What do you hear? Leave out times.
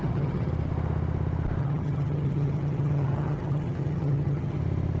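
Harley-Davidson Ultra Classic Limited's V-twin engine running at a steady cruise, with road and wind noise.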